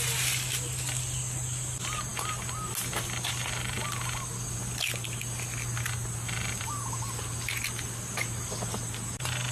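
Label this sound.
egg cracking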